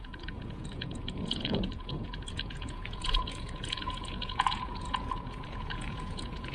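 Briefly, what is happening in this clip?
Water of a small brook trickling and splashing, with irregular small drips and plops.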